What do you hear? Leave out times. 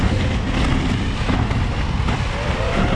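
Wind rushing over the microphone and rolling noise while riding a bicycle along a park path.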